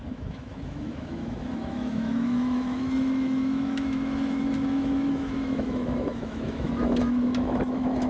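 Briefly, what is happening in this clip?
A 4x4 SUV's engine held at high revs as it powers up a steep dirt slope.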